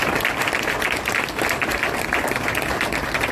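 Applause from a room full of people, many hands clapping steadily and irregularly.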